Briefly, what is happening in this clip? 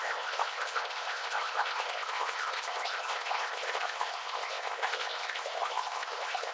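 A small creek waterfall trickling and splashing down over tree roots: a steady rush of water dotted with many small splashes and drips, light and hissy with no deep rumble. Rain is falling on leaves as well.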